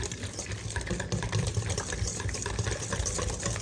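Wire whisk beating flour into hot water in a stainless steel bowl: rapid, steady clicking and rattling of the wires against the metal and through the thin batter.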